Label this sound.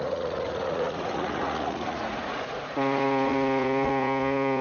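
ship horn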